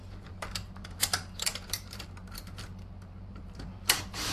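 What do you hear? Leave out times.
Cordless drill-driver backing out the screws of a Royal 885 vacuum's motor cover, with clicks and knocks of the metal housing being handled.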